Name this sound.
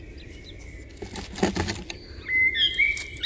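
bird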